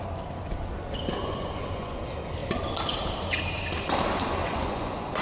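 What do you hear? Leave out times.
Badminton doubles rally: rackets smacking the shuttlecock in sharp cracks, mixed with short high squeaks of sneakers on the court mat.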